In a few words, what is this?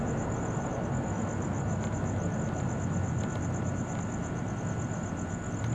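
cricket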